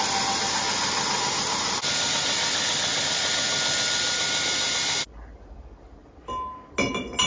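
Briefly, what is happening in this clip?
Belt grinder running and grinding a steel dagger blade, in separate takes.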